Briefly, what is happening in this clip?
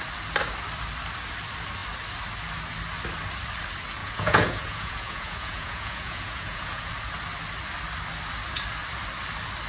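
Noodles with beef and broccoli sizzling in a metal wok.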